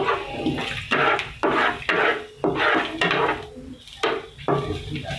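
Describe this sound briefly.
A spatula scraping and knocking against a nonstick frying pan while stirring garlic and onion in oil, in a rapid, irregular run of scrapes and taps.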